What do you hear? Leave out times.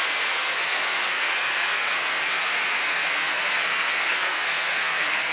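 Heavy monsoon rain pouring steadily onto trees and a lawn: a dense, even hiss that never lets up.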